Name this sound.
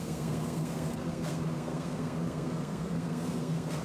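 running water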